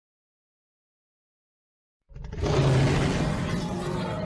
Dinosaur Roars and Growls V2
Animal, Tyrannosaurus, Growl